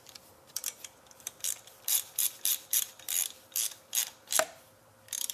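Ratchet wrench clicking as it is swung back and forth to tighten a screw on top of the engine. A run of sharp clicks comes a few times a second, stops about four seconds in, and two more clicks follow near the end.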